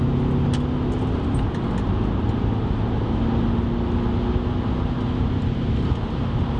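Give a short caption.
Audi A4 2.0 TDI diesel engine heard from inside the cabin, accelerating gently up through the gears.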